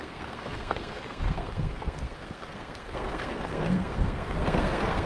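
Rain falling on a river's surface with the current running, an even hiss that grows louder about three seconds in.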